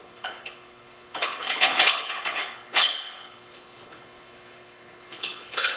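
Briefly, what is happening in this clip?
Steel engine hoist parts and hook chain clinking and rattling as they are handled.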